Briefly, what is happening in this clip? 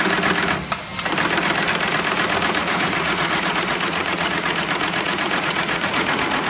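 Hairbrush tufting machine running at speed: a fast, steady mechanical clatter as the tufting head punches bristle tufts into the brush base, over a steady hum.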